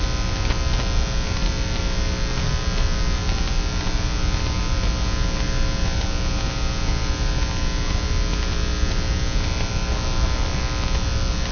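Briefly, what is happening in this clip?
Steady electrical hum and buzz: a stack of fixed tones over a low rumble, with no other sound.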